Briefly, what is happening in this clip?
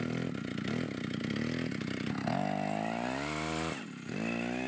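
Small two-stroke chainsaw engine on a handmade snowmobile running at a steady idle.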